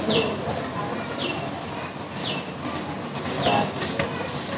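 A bird calling over and over: a short chirp that falls in pitch, repeated about once a second, five times.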